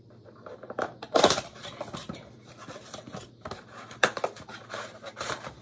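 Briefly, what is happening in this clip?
Cardboard of a Panini Prizm basketball blaster box being opened by hand: flaps bending and rubbing, and a tear strip pulled off, in a string of crisp snaps and scrapes.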